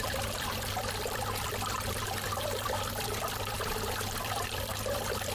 cologne, altstadt, an groß st. martin, brunnen
kleiner, alter brunnen im kirchhof, ruhiger moment im touristischen treiben derkölner altstadt
soundmap nrw: social ambiences, art places and topographic field recordings